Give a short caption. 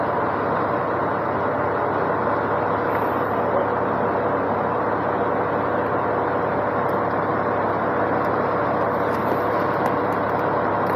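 A New Flyer D40i low-floor city bus's diesel engine idling with a steady hum.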